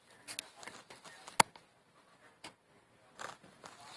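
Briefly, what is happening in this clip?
Handling noise of a plastic cup held in the hand: irregular rustling and scraping of plastic against skin.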